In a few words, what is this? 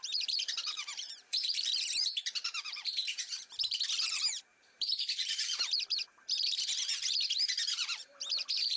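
whistling duck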